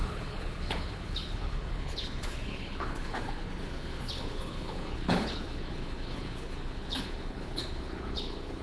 Small street, Bird sounds, Traffic Sound
Yuchi Township, 131縣道322-352號, 18 May